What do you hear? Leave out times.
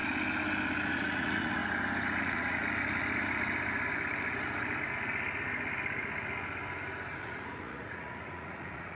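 Heavy diesel dump truck's engine labouring slowly up a climb under load. It grows louder as the truck draws close and passes.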